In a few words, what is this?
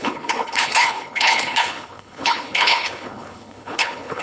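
ratchet wrench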